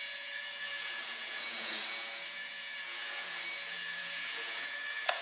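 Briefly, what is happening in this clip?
Blade Nano CPX micro RC helicopter with an Astroid Designs brushless motor flying: a steady high whine of the motor and rotors.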